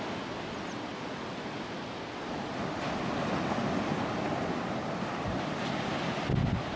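Steady rushing noise that swells slightly in the middle, with a loud low thump of wind buffeting the microphone about six and a half seconds in.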